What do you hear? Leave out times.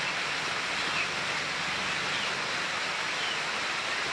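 A bird chirps over and over with a run of sharp knocks.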